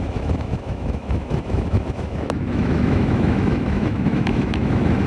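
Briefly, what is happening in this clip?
Riding a KTM 990 SMT motorcycle.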